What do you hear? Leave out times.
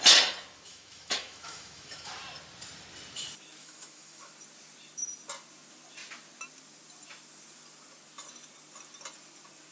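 A few metallic clinks as steel pieces are handled.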